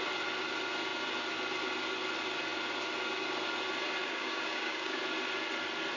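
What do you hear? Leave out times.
Milling machine running steadily, its spindle drive giving a constant whine of several pitches, while the cutter mills a small part held in a chuck.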